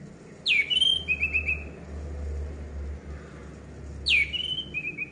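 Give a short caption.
Orange-headed thrush singing.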